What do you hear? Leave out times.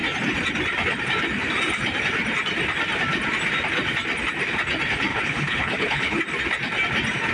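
Open freight wagons of a coal train rolling past close by: a loud, steady clatter and rumble of wheels on the rails, with no breaks.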